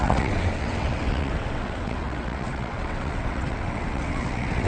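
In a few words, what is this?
traffic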